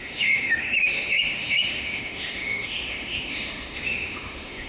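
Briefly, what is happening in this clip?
Small birds chirping in quick, repeated calls.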